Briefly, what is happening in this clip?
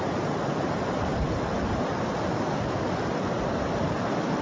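A fast river rushing and splashing over rocks in shallow rapids: a steady, unbroken sound of running water.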